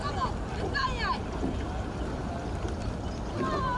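Distant shouting voices, in short rising and falling calls that come and go over a steady low rumble of wind on the microphone.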